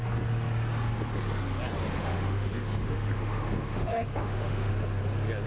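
A boat's engine running steadily, heard from on board as a low, even hum, with faint voices over it.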